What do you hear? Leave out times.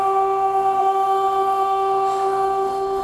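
Indian Railways locomotive air horn on an approaching train, sounding long steady blasts of several tones at once.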